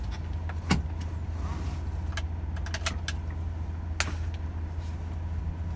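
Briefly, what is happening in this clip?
Volvo FH 500 truck's diesel engine running steadily at a low hum.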